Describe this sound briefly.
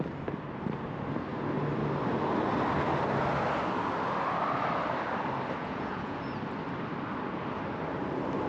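Road traffic passing close by: several vehicles go by one after another, each swelling and fading as it passes.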